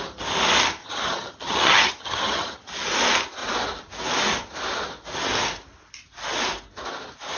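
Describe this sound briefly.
Carpet rake dragged back and forth through thick carpet pile.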